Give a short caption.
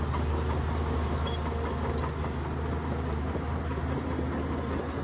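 Heavy diesel earthmoving machinery running steadily under load.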